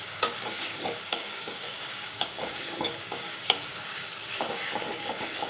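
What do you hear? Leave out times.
Sliced onions frying in hot oil in a non-stick kadai, sizzling steadily, while a wooden spatula stirs them with frequent scraping clicks against the pan.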